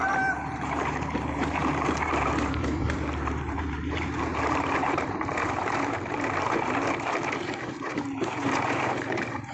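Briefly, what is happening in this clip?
Plastic toy trucks scraping and rattling over gravel as they are pulled along.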